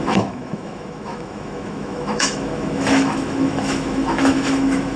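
Two sharp clicks about two seconds apart, the second with a short scratchy tail, over a faint steady hum: small objects being handled and set down on a table.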